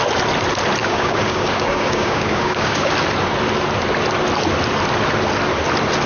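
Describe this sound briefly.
Calm ocean water lapping and sloshing around a wading angler.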